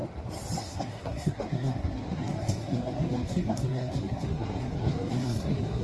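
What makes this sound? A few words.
train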